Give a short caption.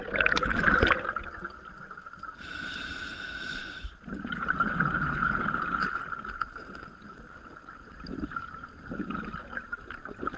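Scuba diver breathing through a regulator underwater, about four breaths: each a short hiss on the inhale.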